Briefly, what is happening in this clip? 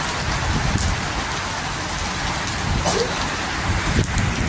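Heavy, wind-driven cyclone rain pouring steadily.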